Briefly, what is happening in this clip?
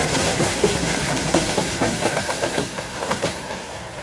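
Long freight train of open wagons rolling past close by, with wheels clicking rhythmically over the rail joints.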